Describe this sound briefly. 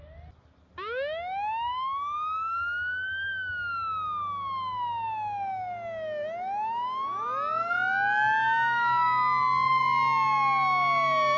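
A 1968 Seagrave FWD fire truck's siren wails up and down repeatedly, with the truck's engine running steadily underneath.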